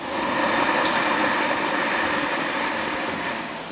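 A person's slow, deep inhale through the nose, a faint breathy hiss that swells about half a second in and tapers off over about three seconds. It is the inhale phase of a paced breathing exercise.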